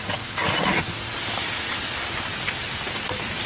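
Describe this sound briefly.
Steady hiss throughout.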